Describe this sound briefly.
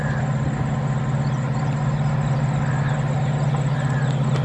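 Diesel locomotive running with a steady low engine hum, gradually louder as the train approaches slowly. Birds chirp in the background.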